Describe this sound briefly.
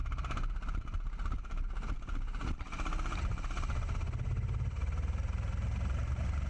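Racing kart's small engine running hard on track, heard from a camera mounted on the kart.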